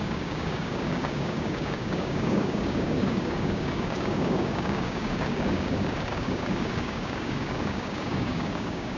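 Steady rain with rolling thunder: a low rumble swells from about two and a half seconds in and slowly fades.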